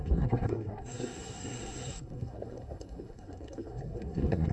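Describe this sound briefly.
Scuba diver's regulator breathing underwater.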